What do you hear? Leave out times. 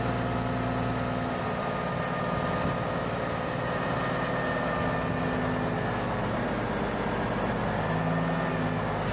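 Cummins NTA-400 855 six-cylinder turbo diesel engine of a 1986 Freightliner dump truck running.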